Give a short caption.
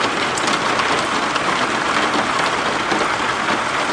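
Steady rain falling, with faint scattered ticks of single drops.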